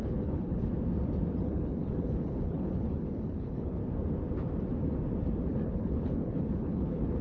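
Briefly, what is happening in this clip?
Cabin noise of an Airbus A319-112 climbing, heard from a seat over the wing: the steady deep rumble of its CFM56 turbofans and the airflow.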